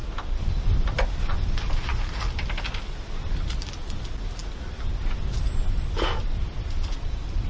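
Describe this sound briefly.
Handling and loading noises from a Swedish 1851 Kammerlader breech-loading rifle.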